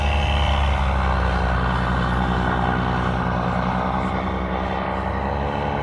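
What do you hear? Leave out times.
Paramotor engine and propeller running steadily, its pitch drifting up and down.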